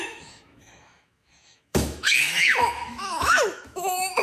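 A baby laughing and squealing in repeated high-pitched bursts, starting about halfway in after a short quiet pause.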